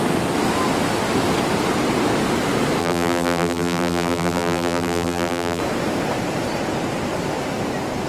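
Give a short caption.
Muddy floodwater rushing over a low road, a continuous noise of churning water. It eases off gradually.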